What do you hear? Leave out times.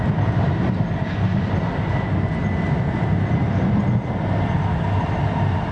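Interior sound of a VR Class Sm2 electric commuter train running and picking up speed: a steady low rumble with a whine that slowly rises in pitch as the train gains speed.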